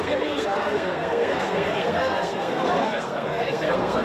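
Crowd chatter: many people talking at once in a steady, dense babble of overlapping voices.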